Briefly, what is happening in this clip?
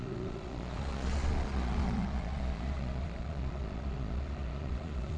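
An excavator's diesel engine running steadily with a rapid, even pulse.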